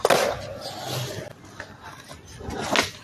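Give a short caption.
Skateboard doing flip tricks on concrete.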